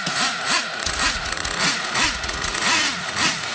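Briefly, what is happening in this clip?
Hobao Hyper Truggy SS's size-30 nitro engine running on the stand during break-in, blipped with the throttle: short revs that rise and drop back in quick succession.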